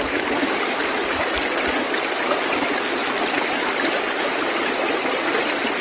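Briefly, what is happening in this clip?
Stream water flowing steadily, an even rushing sound.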